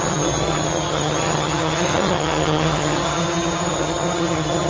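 DJI Mavic Pro quadcopter with low-noise propellers hovering: a steady buzz with a high whine on top, the pitch wavering a little for a moment about a second or two in.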